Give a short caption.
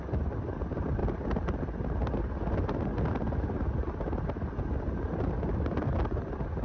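Hampton Bay Cameron II Plus ceiling fan with a 188mm spinner motor running at speed, heard from close under the motor: a loud, steady rush of air from the spinning blades buffeting the microphone, with a faint motor hum.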